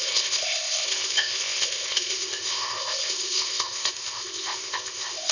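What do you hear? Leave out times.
Thin slices of beef sizzling in hot oil in a wok, stirred with chopsticks.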